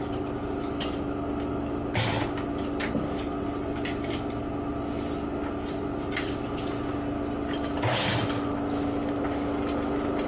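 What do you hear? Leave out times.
Steady machine hum with a held tone, over which an insulation blowing hose knocks and scrapes against wooden siding as it is worked into holes drilled in the wall.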